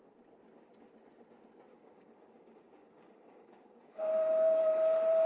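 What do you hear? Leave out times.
Narrow-gauge steam locomotive working a train in the distance, faint and steady.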